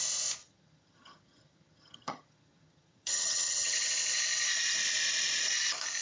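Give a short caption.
KATO KFS20 brushless electric driver installing tangless thread inserts.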